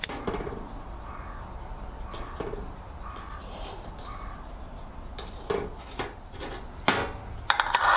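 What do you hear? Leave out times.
Sharp clicks and metallic clatter of a steel alcohol burner tray being lit with a long gas lighter.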